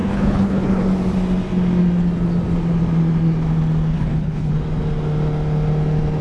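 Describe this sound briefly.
Honda CBR1000RR's inline-four engine pulling at steady revs under rushing wind noise.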